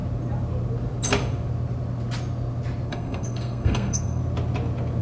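Snack vending machine being handled and knocked, giving a few light knocks and clicks, the loudest about a second in, and a brief high squeak near four seconds, over a steady low hum.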